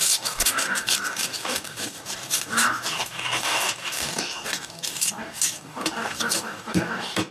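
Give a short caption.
Steel cleaver scaling a whole fish on a wooden chopping board.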